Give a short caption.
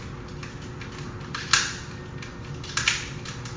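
Irregular small clicks and taps of hard parts as an accessory is fitted onto a compound bow's riser by hand.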